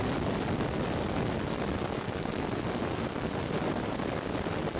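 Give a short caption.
Loud, steady rush of a vehicle running at speed, with heavy wind noise on the microphone.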